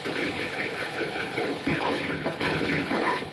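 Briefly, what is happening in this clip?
Metal ladle scraping and clinking irregularly against a steel wok as food is stir-fried over a high gas flame, with a steady sizzling hiss underneath.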